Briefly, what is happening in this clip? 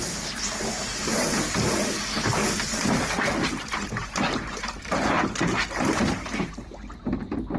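Huskies splashing in shallow water in a plastic pond liner: irregular splashes and sloshes.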